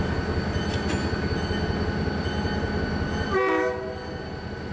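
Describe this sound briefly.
EMD GP38-2 diesel locomotives running steadily.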